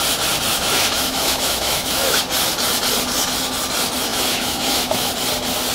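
Sanding sponge block rubbed by hand over a CNC-routed wooden piano molding in quick, evenly repeated back-and-forth strokes, several a second, sanding off the fuzz the end mill left along one edge.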